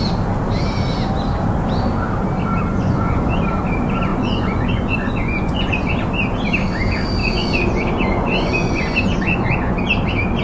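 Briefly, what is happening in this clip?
Wild birds calling: repeated high arching whistled notes.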